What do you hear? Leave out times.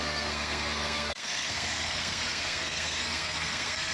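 Sawmill band saw running and cutting through a trembesi (rain tree) log: a steady, loud machine drone with a low hum.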